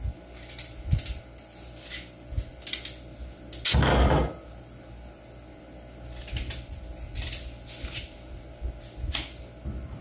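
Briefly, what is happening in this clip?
Sweet potatoes being peeled by hand with a small knife: scattered light scrapes and clicks of the blade on the skin.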